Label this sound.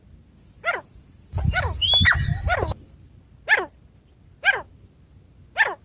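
francolin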